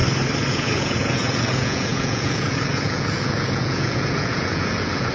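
Steady vehicle engine and road noise: an even rushing sound with a low engine hum underneath.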